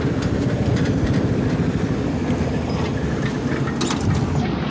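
Steady engine drone of a ride-on grass mower working the ballpark outfield, with a couple of sharp clicks about four seconds in.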